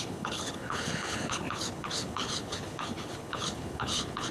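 Chalk writing on a chalkboard: a string of faint, short taps and scratches, about three a second, as the strokes of letters and symbols are made.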